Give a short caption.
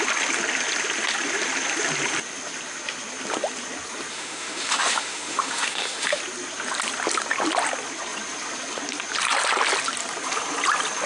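Shallow stream trickling over rocks, with hands splashing in the water as stream snails are picked off the bottom.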